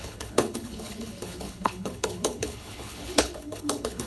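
Turn N Shave shaving brush working a lather of shaving soap on the face: a run of irregular soft clicks and squishes from the bristles, over a low steady background hum.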